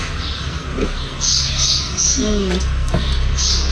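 Small birds chirping: short, high chirps in quick clusters, over a steady low background rumble.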